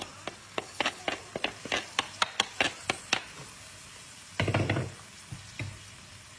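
A wooden spoon tapping and scraping quickly against the rim of a plastic bowl and a steel frying pan as courgette flowers are pushed into the pan, over a faint sizzle of hot oil in the pan, whose flame has been turned off. The tapping stops about three seconds in, and a single dull knock follows a second later.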